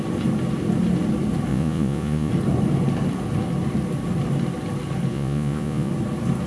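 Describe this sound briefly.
Distant thunder rolling in a continuous low rumble that swells and eases slightly but never stops, with no sharp crack.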